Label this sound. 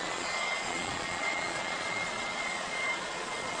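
blower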